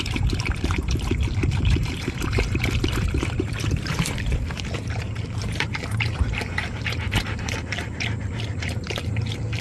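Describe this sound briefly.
Dogs lapping water from a small plastic dish: a quick, busy run of wet laps and clicks.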